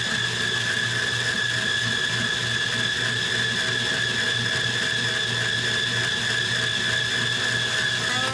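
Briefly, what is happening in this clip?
Handheld power string winder running steadily with a high whine, turning a guitar tuning post to wind on a new string.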